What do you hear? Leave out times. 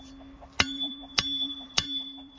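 Hammer blows on the steel driver rod of a Wolf Fang earth anchor, driving it into the ground.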